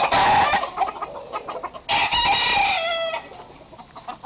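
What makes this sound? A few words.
rooster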